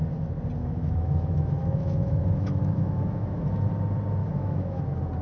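A car's rolling tyre and engine noise heard from inside the cabin: a steady low rumble, with a faint engine tone that rises early on and eases off near the end.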